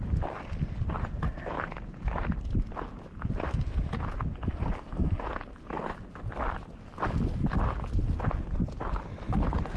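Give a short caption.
Footsteps crunching on a loose, rocky gravel trail at a steady walking pace.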